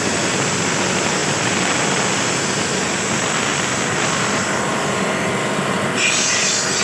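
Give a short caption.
High-pressure water jet from an AC-cleaning 'steam' washer hissing steadily from a brass nozzle as it sprays into a split air conditioner's outdoor condenser coil.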